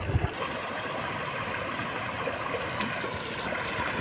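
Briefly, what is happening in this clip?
Shallow stream running over rock ledges and small cascades: a steady rush of water.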